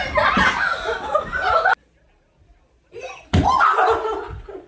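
Children shouting and laughing, with a low thump as a child tumbles off a bed. Then, after a second of dead silence, one sharp smack followed by laughter.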